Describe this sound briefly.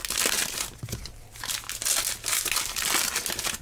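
Trading-card pack wrappers being torn open and crinkled by hand, in repeated clusters of crackling.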